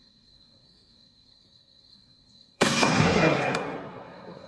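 A .30-06 M1 Garand fires a single shot about three seconds in: a sharp crack whose tail dies away over a second or so. Right after it comes a short ringing ping, the empty en-bloc clip ejecting after the last round. Crickets chirp steadily underneath.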